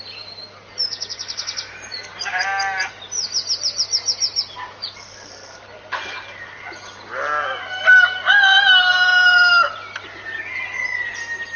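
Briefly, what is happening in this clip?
Chickens calling.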